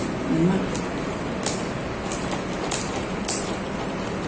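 A plastic zip-lock bag being handled and pressed shut, giving a few scattered short clicks and crinkles.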